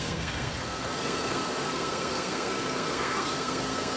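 Steady rushing noise of machinery running in a woodworking shop, with a faint steady whine above it.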